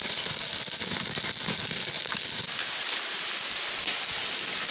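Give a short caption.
Meat roasting over hot wood embers: fat sizzling and the fire crackling.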